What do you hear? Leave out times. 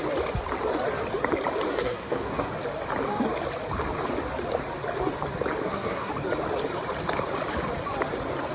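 Lazy-river water flowing and lapping steadily, with constant small gurgles and sloshes.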